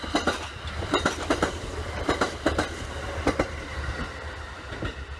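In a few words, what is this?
train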